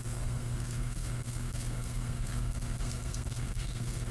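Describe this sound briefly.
Spoon pressing and spreading sticky sushi rice over a nori sheet: many faint small taps and scrapes.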